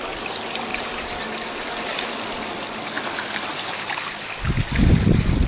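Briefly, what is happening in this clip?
Water lapping and sloshing at the shoreline while a hooked perch is reeled in on a spinning rod.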